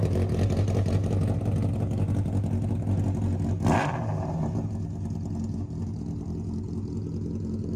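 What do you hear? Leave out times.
Motorcycle engine mounted in the back of a van, idling steadily through twin upswept exhaust pipes.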